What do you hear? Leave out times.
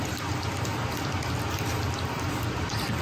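French bulldog puppies lapping and smacking at wet puppy mush in a feeding tray: a steady stream of small wet clicks and slurps, over a steady low hum.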